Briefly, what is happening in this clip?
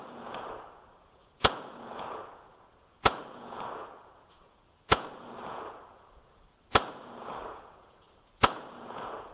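Smith & Wesson M&P22 pistol firing .22 LR rounds in slow aimed fire.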